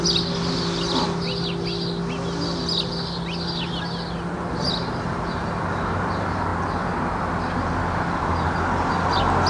Rue Benoît Bressat, Niévroz, France - Bells at 10am
Bells, cars, bikes, birds.
Cloches, voitures, oiseaux et vélos.
Tech Note : Sony PCM-M10 internal microphones.